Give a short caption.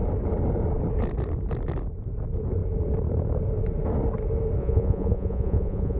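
Wind rushing over the microphone of a camera on a moving bicycle, with a steady hum underneath. Short rattling crackles break in a few times.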